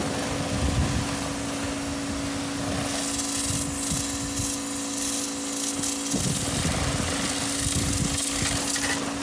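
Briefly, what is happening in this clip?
Pressure washer running with a steady hum while its jet hisses against a wooden fence, washing dirt off the wood.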